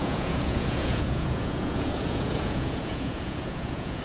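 Steady rushing outdoor background noise, traffic-like, with one sharp click about a second in.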